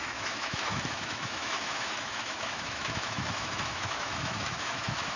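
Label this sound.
hail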